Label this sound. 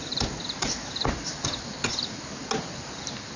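knocks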